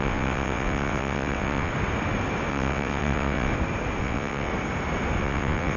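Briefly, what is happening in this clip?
Steady rush of airflow over an outside-mounted microphone on an aircraft in flight.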